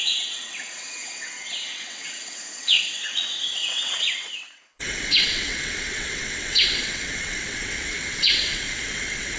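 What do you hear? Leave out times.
Black-headed bulbul calls from spliced recordings.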